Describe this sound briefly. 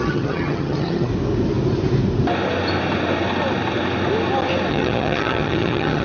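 Busy restaurant ambience: a steady rumble with indistinct chatter and an occasional sharp clink of tableware.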